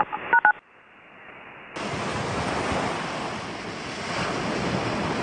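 Shortwave radio static that ends with two short beeps, then after a brief lull, ocean surf washing steadily onto a beach.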